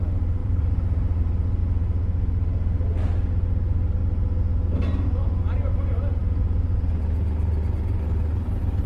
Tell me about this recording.
recorded outside, trains, repairing works etc. june 6, 2008. - project: "hasenbrot - a private sound diary"